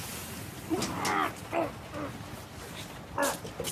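A man's voice making a few short, wordless moaning sounds.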